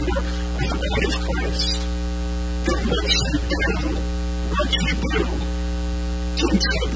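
Steady electrical mains hum with a stack of evenly spaced overtones in the audio feed. Faint brief sounds rise over it about every two seconds.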